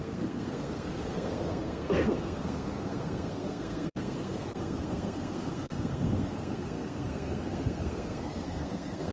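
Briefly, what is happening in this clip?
Muddy floodwater rushing steadily over rock in a flooded gully after heavy rain.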